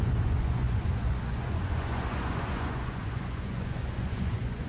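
Anak Krakatau volcano erupting: a low rumble with a steady hissing roar over it, the rumble easing in the first second or so.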